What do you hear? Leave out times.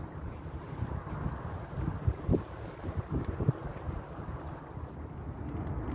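Small outboard motor running steadily as an inflatable boat travels, with wind buffeting the microphone.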